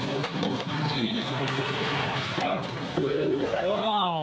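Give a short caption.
Boat's outboard engine running with a steady low hum under wind and water noise.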